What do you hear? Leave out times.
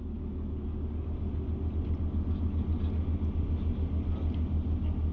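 Cargo ship M/S Westborg's diesel engine running with a steady low rumble as the ship comes in to berth.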